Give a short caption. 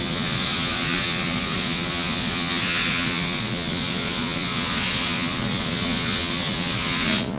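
Kärcher steam cleaner jetting steam with a steady, loud hiss as it dissolves baked-on kitchen grease.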